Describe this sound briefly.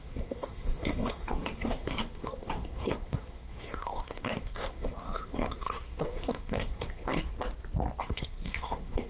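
Portuguese egg tarts (nata) being bitten and chewed, the flaky puff-pastry crust crunching and crackling in many quick, irregular small crackles.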